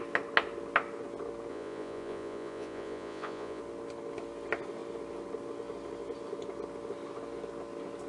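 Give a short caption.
A wooden spoon stirring dry minced ham in a nonstick frying pan.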